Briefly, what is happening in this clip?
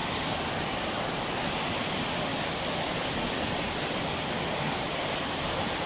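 Steady rush of Wachirathan waterfall and the white water below it, falling and tumbling over rock.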